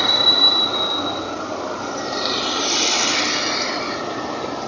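Street traffic: cars and motorcycles driving past. A high steady whine fades out in the first second or so, and a passing vehicle swells and fades about three seconds in.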